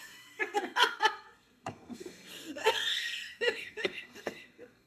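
A woman laughing loudly in repeated short bursts, with a longer breathy laugh near the middle.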